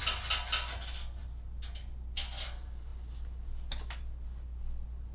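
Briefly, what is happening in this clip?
Small bolts, nuts and a short edge guide clinking and rattling in hand as they are fitted to a folding steel welding table.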